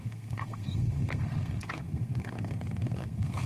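Water sloshing and small splashes at the side of a boat as a hand holds a bass in the water and lets it go, with scattered light drips and ticks over a steady low rumble of wind and chop against the hull.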